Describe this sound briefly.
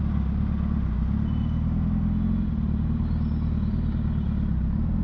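Suzuki Hayabusa's inline-four engine idling low and steady in slow traffic.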